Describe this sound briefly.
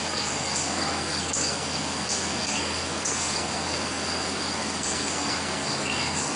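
Crickets and other insects chirping at dusk.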